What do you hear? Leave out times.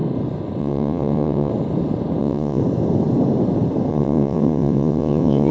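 Steady engine and road rumble of a moving road vehicle.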